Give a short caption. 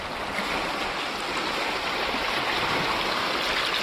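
Small waves washing over the rocks of a lakeshore, recorded close.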